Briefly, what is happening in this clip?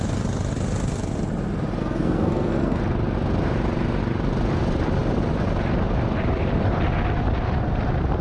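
Rental go-kart engines running, heard from onboard a kart in a line of karts.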